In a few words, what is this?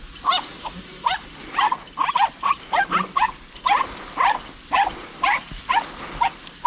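animal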